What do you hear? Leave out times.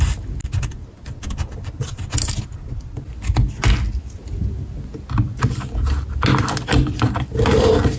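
Hand screwdriver turning out small screws from a cordless driver's metal gear housing: scraping, soft clicks and irregular knocks as the tool is handled on a workbench.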